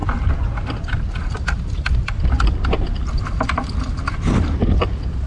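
A collapsible mesh fish trap being handled: irregular rustling of the net and sharp clicks and knocks from its frame against dry grass, over a low rumble.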